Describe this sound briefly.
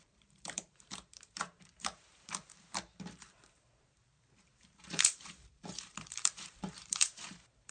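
Floam slime packed with foam beads being squeezed, folded and stretched by hand, giving irregular crunchy crackles and pops.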